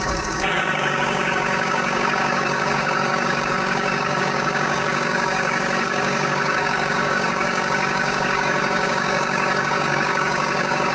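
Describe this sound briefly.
Fishing boat's engine running steadily, a continuous hum.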